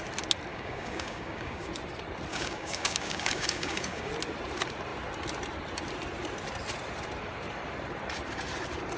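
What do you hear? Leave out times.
A running car heard from inside its cabin: a steady hum with scattered light clicks and taps.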